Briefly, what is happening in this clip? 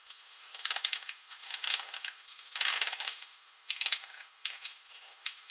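Small metallic clicks, taps and scrapes as the tool of a Victorinox Swiss Army knife works thin wire wrapped around wooden blocks, twisting it tight.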